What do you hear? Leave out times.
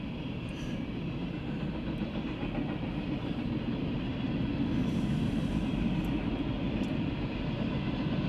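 Freight cars of a passing CSX freight train rolling by: a steady rumble of steel wheels on rail that swells and eases in level as the cars pass.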